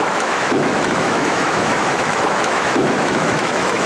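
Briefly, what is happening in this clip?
A crowd of tunnel workers applauding and cheering.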